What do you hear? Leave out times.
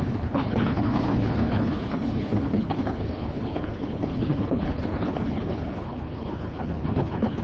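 Narrow-gauge steam train running, heard from one of its carriages.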